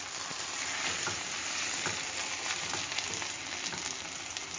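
Sesame-crusted tuna steak sizzling steadily as it sears in a hot nonstick frying pan, with a few light clicks and scrapes of a plastic spatula turning it onto its sides.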